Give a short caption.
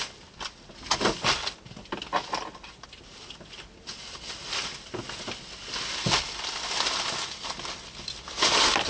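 Sporadic rustling, crinkling and light clicks inside a stationary car's cabin, with quiet stretches between.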